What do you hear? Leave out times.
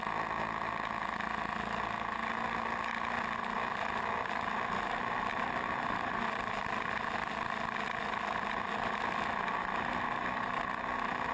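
Suzuki GS500's air-cooled parallel-twin engine running at highway speed, under steady wind and road noise.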